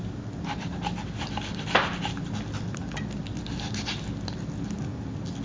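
Kitchen knife slicing and scraping through raw chicken meat along the backbone, faint small ticks with one sharper click about two seconds in, over a low steady hum.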